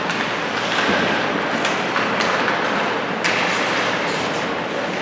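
Ice hockey game play in a rink: a steady wash of skates on ice and crowd noise, broken by several sharp clacks and thuds from sticks, puck and boards.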